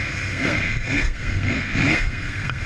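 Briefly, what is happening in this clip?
Honda CRF450 motocross bike's single-cylinder four-stroke engine running close up as the bike pulls away and rides a dirt track, revving up and down.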